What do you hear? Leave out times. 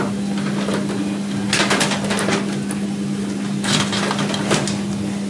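Screwdriver tightening a wire's screw in a plastic bar connector (terminal strip): faint, scattered clicks and scrapes in several small clusters, over a low steady hum.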